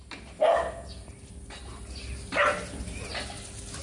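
A dog barks twice, about two seconds apart, the first bark the louder.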